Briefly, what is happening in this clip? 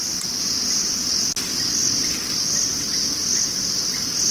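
Steady, high-pitched drone of rainforest insects, continuous throughout.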